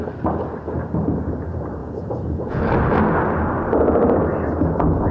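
Distant gunfire and explosions echoing over a city during an armed clash: a continuous low rumble with scattered sharp cracks of shots, growing louder about two seconds in.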